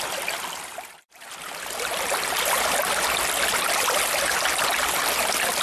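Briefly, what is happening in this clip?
Continuous water ambience of trickling, bubbling water, steady in level.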